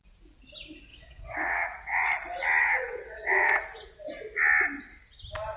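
A bird calling faintly, five short calls in a row over about three seconds, with a short sharp knock near the end.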